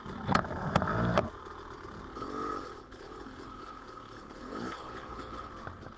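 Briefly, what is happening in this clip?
KTM 300 XC-W two-stroke single-cylinder dirt bike engine ridden slowly through brush, its revs rising and falling in repeated blips.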